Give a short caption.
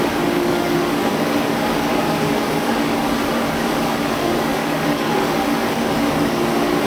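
CNC lathe turning a metal shaft with coolant spraying inside its enclosure, heard through the closed guard door: a steady hiss of the coolant with several held tones from the spindle and cut.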